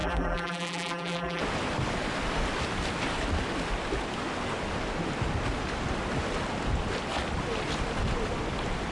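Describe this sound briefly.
Steady rushing of whitewater from a fast-flowing river, with wind and water buffeting the microphone in low rumbles.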